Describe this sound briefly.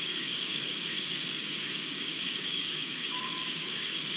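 Night chorus of insects and frogs.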